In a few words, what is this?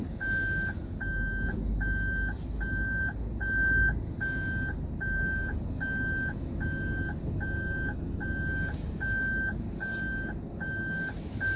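reverse buzzer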